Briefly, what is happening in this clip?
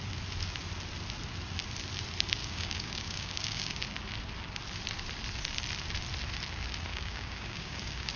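Sausage sizzling on a hot rock set in campfire embers: a steady hiss with frequent small pops and crackles.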